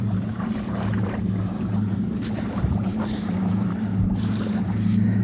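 A motorboat's engine running steadily at a distance, a low even hum.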